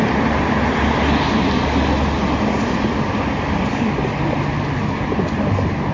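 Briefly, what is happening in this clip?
Steady background road traffic, a low, even rumble with no distinct events standing out.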